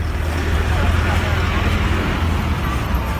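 Street traffic: a vehicle passing on the road, a low rumble with tyre noise that swells about half a second in and fades near the end, under faint voices.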